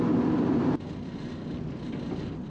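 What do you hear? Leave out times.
Automated side-loader garbage truck heard from inside the cab: the engine runs steadily while the lifting arm picks up and dumps a wheeled cart, with a few sharp clunks.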